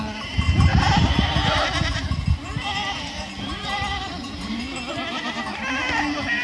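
A herd of goats bleating, many calls overlapping one another without a break: mother goats and kids calling to find each other at suckling time.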